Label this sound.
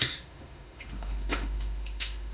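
spoon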